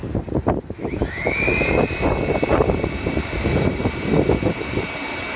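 Small pulsejet engine coughing and popping unevenly as it is being started, not yet running smoothly. About a second in, the air blower feeding it whines up and then holds a steady high whine.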